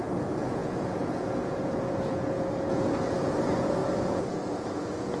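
A train in a station hall: steady rumble and hiss with a faint steady whine over it, which eases a little about three-quarters of the way through.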